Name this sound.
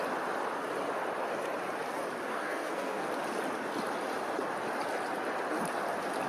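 water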